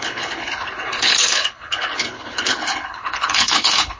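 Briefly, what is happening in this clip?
A plastic ball rolling and clattering through a plastic marble-run toy.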